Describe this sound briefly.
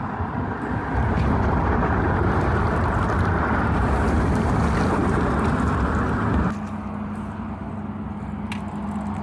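Water noise as a long-handled dip net is held in a river current, with a few light knocks.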